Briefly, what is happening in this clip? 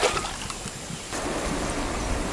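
Water splashing as a gill net is hauled hand over hand out of a shallow river.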